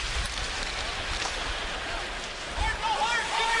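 Arena sound from live ice hockey play: a steady hiss of crowd noise over a low rumble. A raised voice calls out near the end.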